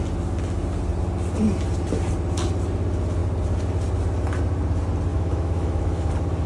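Steady low background hum with a few faint clicks.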